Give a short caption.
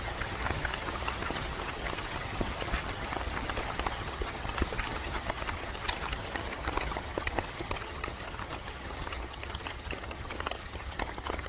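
Steady rain falling, an even hiss dotted with many small, sharp drop ticks.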